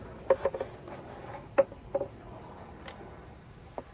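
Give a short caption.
A knife cutting stingray wing on a plastic cutting board: irregular sharp knocks of the blade striking the board, often in quick pairs, with rasping strokes as it saws through the wing.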